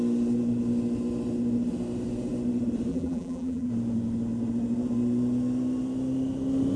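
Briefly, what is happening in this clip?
A 2000 Honda CB600F Hornet's inline-four engine at a steady cruise.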